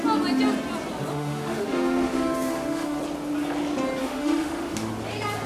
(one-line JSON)
{"title": "Levent metro station, a week of transit, monday morning - Levent metro station, a week of transit, thursday afternoon", "date": "2010-09-30 15:05:00", "description": "Isn diversity just repetition on different scales?", "latitude": "41.08", "longitude": "29.01", "altitude": "143", "timezone": "Europe/Istanbul"}